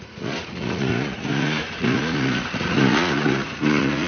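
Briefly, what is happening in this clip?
Vintage enduro dirt bike engines revving hard as the bikes ride through, the pitch rising and falling again and again with throttle and gear changes.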